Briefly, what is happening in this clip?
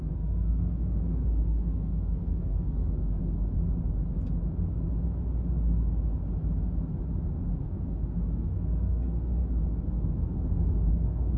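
Steady low road rumble heard from inside a car's cabin at motorway speed: tyre and engine noise with no change in pace.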